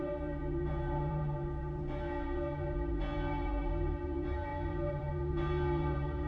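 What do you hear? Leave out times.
Bells of the Frauenkirche Dresden ringing together in a peal.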